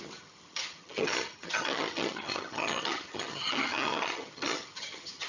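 Fridge door being opened, then a series of knocks, rattles and clinks as containers inside are moved and one is taken out, with a few brief ringing glassy clinks about four seconds in.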